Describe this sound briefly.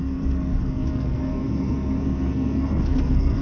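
Bobcat E42 mini excavator's diesel engine running steadily, heard from inside the closed cab, with its note wavering slightly now and then as the boom and bucket are worked.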